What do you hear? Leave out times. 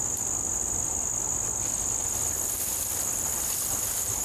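Insects trilling in one steady, high, unbroken tone.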